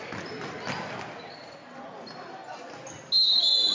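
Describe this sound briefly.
Spectators shouting and cheering in an echoing gym during a basketball game, with the ball bouncing on the court.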